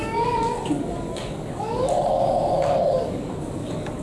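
A baby in the congregation fussing: two drawn-out, wavering cries, a higher thinner one at the start and a lower, louder one about two seconds in.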